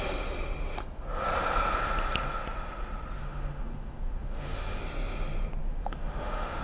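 A woman taking slow, deep breaths in and out close to a clip-on microphone, leading a guided meditation breathing exercise: four long breaths, each lasting a second or two, with short pauses between.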